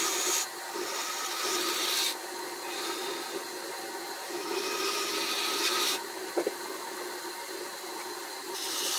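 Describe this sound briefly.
Turning tool cutting a spinning magnolia blank on a wood lathe: surges of hissing cutting noise as the tool is pushed in and eased off, over the lathe's steady hum.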